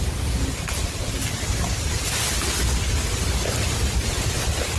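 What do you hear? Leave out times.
Wind rumbling on the microphone, with intermittent rustles and brushes of leafy pepper plants being pushed through and picked, and a few small snaps.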